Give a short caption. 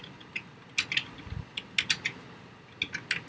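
Computer keyboard typing.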